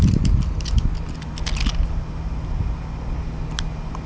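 Hands handling a popping-cork fishing rig and its line: soft scattered clicks and rustles over a low rumble, with one sharp click near the end.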